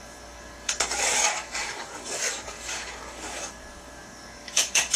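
Salt being shaken from a small shaker over a saucepan of water: a click, then four short rattling shakes, then three sharp clicks near the end.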